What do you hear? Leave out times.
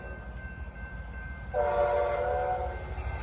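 Diesel commuter train locomotive sounding its horn for a grade crossing as it passes, over the train's low rumble.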